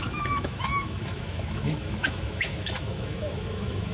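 A few short, high-pitched calls and sharp chirps. The loudest chirps come in a quick cluster a little past halfway, over a steady high hiss.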